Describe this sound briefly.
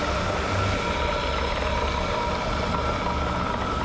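Wells 8M horizontal band saw running under its 1/2 hp motor and belt drive.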